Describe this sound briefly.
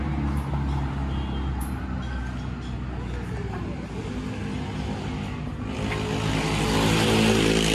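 Road traffic on the highway beside the restaurant: a steady low engine hum.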